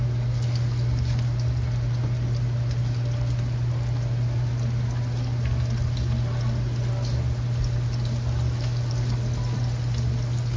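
Pieces of parboiled saltfish sizzling in hot oil in a nonstick frying pan, a steady hiss full of small crackles and pops, over a steady low hum.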